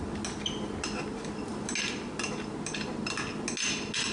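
A measuring cup clinking and tapping against the rim of a glass mixing bowl as sticky dark brown sugar is knocked out of it. It makes about a dozen light, irregular clinks, and the loudest come near the end.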